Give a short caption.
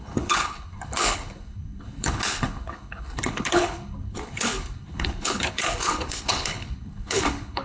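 Irregular clicks and clacks of a kit-built front-panel assembly, a circuit board fixed behind an acrylic panel with rows of toggle switches, being handled and turned over. The sharp clicks are scattered through the whole span, several at a time in bunches, with a few near-quiet gaps.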